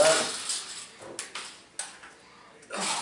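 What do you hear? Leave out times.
A man's strained grunts and hard breaths in three bursts as he bends a heavy steel-spring Power Twister bar, with a few light metallic clicks between them.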